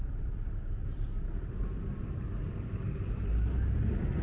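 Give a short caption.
Road traffic on a city street: a bus's engine running close by with a steady low rumble.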